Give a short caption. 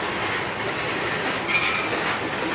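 Freight cars of a mixed freight train (boxcars, a covered hopper and tank cars) rolling past, their steel wheels clicking steadily over the rail joints.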